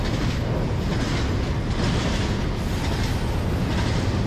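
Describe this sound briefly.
Double-stack intermodal well cars of a Norfolk Southern freight train rolling past at about 50 mph: a loud, steady rumble of steel wheels on rail with repeated clickety-clack as the trucks pass over rail joints.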